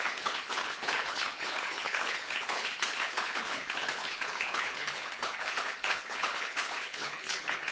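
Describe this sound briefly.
Audience applauding, a dense, steady patter of many hands clapping.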